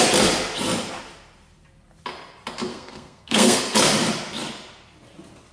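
Cordless power tool run in several short bursts, each stopping and fading away, as it works on fasteners in the car's engine bay.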